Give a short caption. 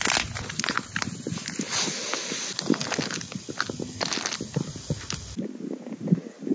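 Slices of Polish sausage sizzling in a frying pan on a portable butane stove, with loud irregular crackling pops over a high hiss.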